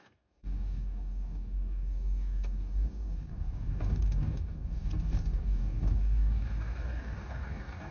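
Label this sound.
pickup truck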